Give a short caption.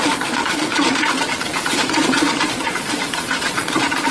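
African pygmy hedgehog running in a plastic exercise wheel.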